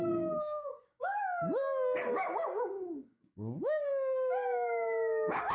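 Shih tzu howling: the end of one howl, then two long howls. Each sweeps up sharply, holds a slowly falling pitch, and breaks into a wavering yodel at its end.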